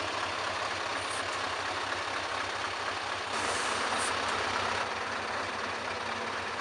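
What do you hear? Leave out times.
Scania R-series V8 diesel truck engine running at low revs, never revved hard.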